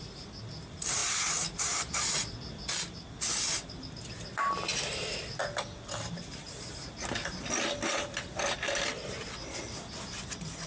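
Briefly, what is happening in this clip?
Adjustable wrench and hand tools working a nut on a scooter's rear axle hub, giving bursts of metal clinking and scraping.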